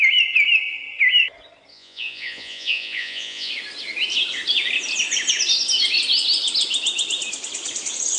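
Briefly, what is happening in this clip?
Several songbirds chirping and trilling, their calls overlapping almost continuously.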